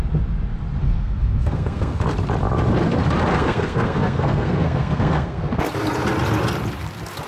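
Pickup truck engine and road noise, a steady low rumble heard from inside the cab while driving over snow. About one and a half seconds in it cuts to a rougher outdoor noise that reaches much higher, with many small crackles, and it changes again to a thinner hiss about five and a half seconds in.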